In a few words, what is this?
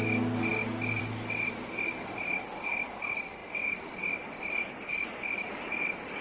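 cricket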